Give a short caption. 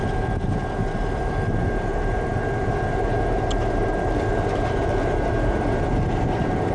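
Canadian National diesel locomotives running past with a steady rumble of engines and freight cars.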